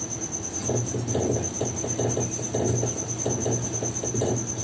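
Marker squeaking and scratching on a whiteboard in a quick run of short, uneven strokes as a word is written.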